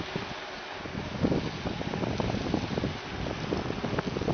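Wind buffeting the microphone in uneven gusts, with a group of mountain bikes riding past close by.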